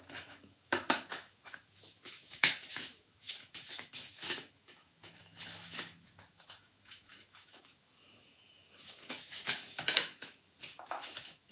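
A deck of oracle cards being shuffled by hand: quick papery flicks and rustles in short runs with pauses between.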